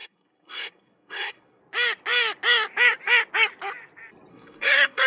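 Mallard hen quacking. A few spaced quacks come first, then a quick run of about nine quacks that grow shorter and softer. Another loud run begins near the end.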